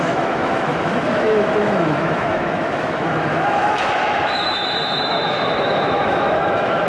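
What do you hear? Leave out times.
Open rink sound of a bandy game: players' voices calling across the ice over a steady din.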